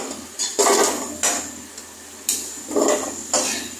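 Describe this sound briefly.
Perforated metal skimmer scraping and clinking against a metal kadhai as fried potatoes are scooped out of hot oil: a dozen or so irregular strokes, with a faint sizzle of the oil between them.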